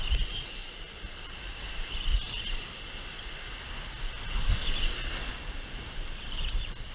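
Spinning reel cranked steadily by hand, heard through a rod-mounted camera against wind and surf, with a low thump and a brief rise about every two seconds.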